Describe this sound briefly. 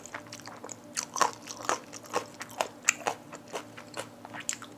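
Close-up mouth sounds of eating spicy Korean fried chicken: biting and crunching through the coating and chewing, in quick irregular crunches all through.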